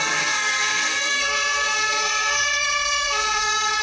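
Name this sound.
siren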